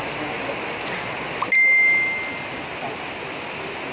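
A smartphone notification ding: a short blip, then one clear high tone about two seconds in that dies away over about a second, over steady background hiss.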